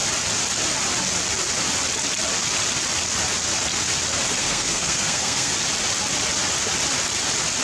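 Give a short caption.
Heavy rain falling steadily, an even downpour hissing on leaves and stone.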